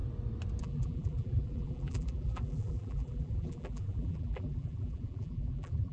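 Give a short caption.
Inside a moving car: a steady low road and engine rumble, with light irregular ticks and taps scattered through it.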